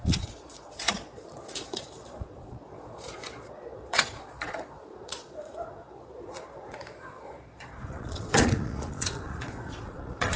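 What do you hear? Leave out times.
Hand pruning shears snipping the shoots of a globe catalpa.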